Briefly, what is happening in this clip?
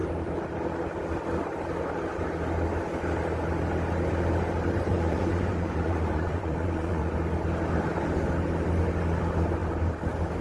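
Motorcycle engine running at a steady cruise, with road and wind noise on the microphone.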